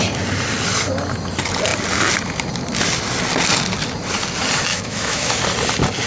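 Rustling and crinkling as a 12-shot sky-shot firework box is handled and turned over in the hands, with scattered small clicks and one sharp tap about three seconds in.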